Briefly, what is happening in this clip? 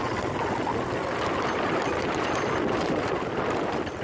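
Steady rush of wind buffeting the microphone, mixed with tyre and road noise and small rattles from riding a bike.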